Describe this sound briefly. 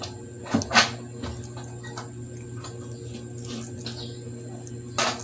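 Hands cleaning small fish over a plastic bag.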